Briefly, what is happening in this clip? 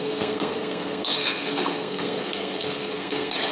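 Perforated metal ladle scraping and clinking against a kadai and a steel plate as cooked potato masala is scooped from the pan.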